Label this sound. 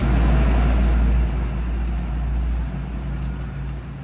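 vehicle engine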